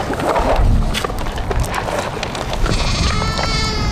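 A goat bleating: one long call near the end, over the crunching of a puppy eating dry dog kibble from a bowl.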